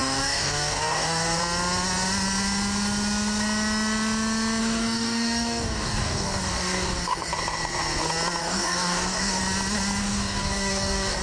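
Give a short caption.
Rotax Max 125 cc single-cylinder two-stroke kart engine at full throttle, heard from on board.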